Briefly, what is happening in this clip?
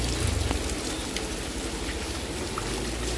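Steady rain falling on wet pavement.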